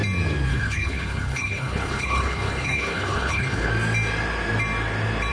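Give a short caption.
Diesel freight locomotives passing close by, their engines running under load.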